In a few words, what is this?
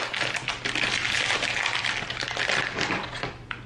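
ink cartridge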